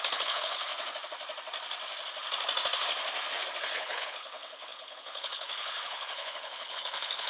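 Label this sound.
starter engine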